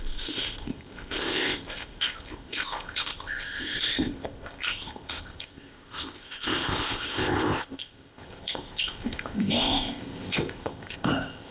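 Close-miked eating sounds: cold spicy bibim-myeon noodles slurped up in several noisy pulls, the longest lasting about a second and a half midway, with wet chewing and smacking in between.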